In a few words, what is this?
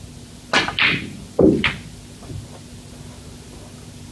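snooker balls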